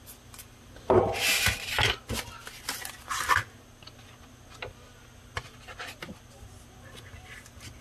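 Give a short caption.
Glue stick rubbed over cardstock, with faint scuffs and taps.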